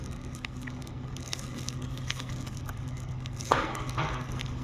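A dog nosing and biting at bread on a plastic wrapper: light crinkling of the plastic and small clicks of chewing, with a louder rustle of the plastic about three and a half seconds in. A steady low hum lies underneath.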